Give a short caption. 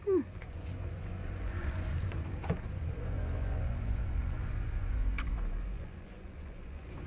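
Rambutan being eaten: soft chewing and mouth sounds, with a few sharp clicks and crackles as the hairy rind is torn open by hand.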